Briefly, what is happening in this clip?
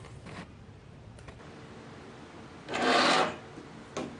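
Metal clamp parts with threaded rods being handled and slid across a desktop: a few soft rubs.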